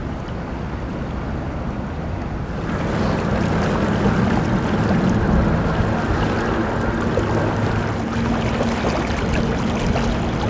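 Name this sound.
river water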